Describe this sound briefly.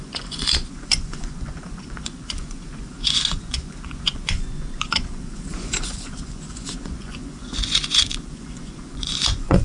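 Carving knife slicing small shavings from a pale wooden figure.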